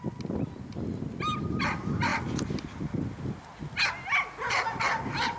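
Dog barking in short, high yelps, in a run about one and a half seconds in and another about four seconds in, over a low background murmur.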